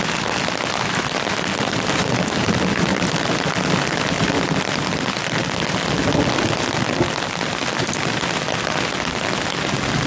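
Steady rain falling during a thunderstorm, with many individual drops striking close by as sharp ticks.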